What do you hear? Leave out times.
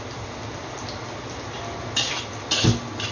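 Sliced jengkol, chillies and tomato sizzling steadily in oil in a metal wok.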